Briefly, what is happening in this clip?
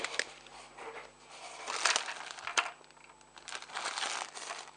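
Plastic packaging crinkling in repeated bursts as it is handled.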